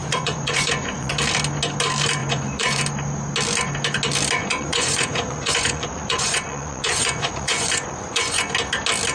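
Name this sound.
ratchet wrench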